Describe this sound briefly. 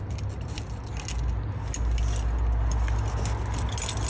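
Steel tire chain links clinking and rattling in irregular sharp clicks, with scraping, as the chain and spring tensioner legs are handled and a lever load binder is hooked on to tighten them.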